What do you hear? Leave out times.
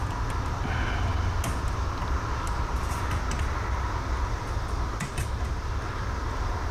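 Small clicks and taps of metal and plastic parts inside an opened Blaupunkt in-dash six-disc CD changer as fingers pry at its plate and disc platters, with a few sharp clicks standing out over a steady low rumble.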